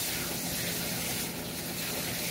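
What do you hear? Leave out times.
Chicken party wings frying in oil in a skillet.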